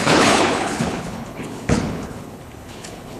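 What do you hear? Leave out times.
Cardboard being handled.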